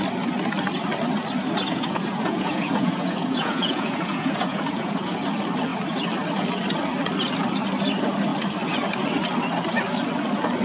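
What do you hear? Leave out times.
Light rain pattering steadily on shallow water, with many small drip and splash ticks and faint bird calls now and then.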